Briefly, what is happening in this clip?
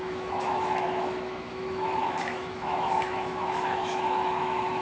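Pet grooming vacuum running with a steady whine while its brush attachments are drawn through a cat's fur.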